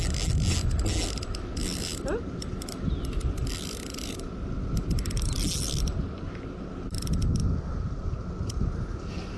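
Mitchell 300 spinning reel being cranked in repeated spurts, its gears whirring as line is wound in against a hooked grass carp.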